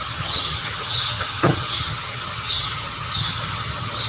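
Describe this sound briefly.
Boneless chicken pieces with ginger-garlic paste frying in oil in a metal pot, a steady sizzle with small crackles, while a silicone spatula stirs them now and then. The chicken is being fried until the water from the ginger-garlic paste cooks off.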